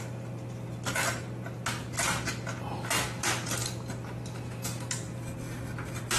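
A handful of faint, short clicks and taps, spread out with pauses between them, over near silence.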